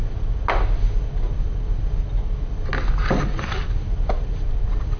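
Small cardboard boxes being set down, stacked and shifted on a keyboard's hard plastic top: a few light knocks and brief scrapes, the loudest knock about half a second in and a quick cluster about three seconds in, over a steady low hum.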